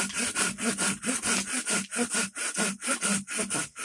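Small handsaw cutting into a green-wood spoon blank, with quick, even back-and-forth strokes at about four a second.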